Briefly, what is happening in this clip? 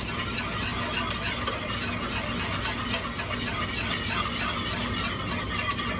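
Whisk beating fast in a saucepan, scraping and rattling against the pan while a milk and gelatin mixture is whisked into caramel until the gelatin dissolves.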